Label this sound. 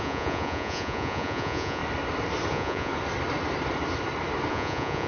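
train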